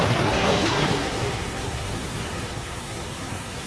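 Surf on a beach: a wave swells and washes back in the first second or so, then a steady hiss of sea noise, heard through the worn, hissy soundtrack of an old film.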